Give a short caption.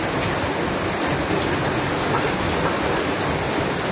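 Steady rain falling on shrub leaves: an even hiss with many small, scattered drop ticks.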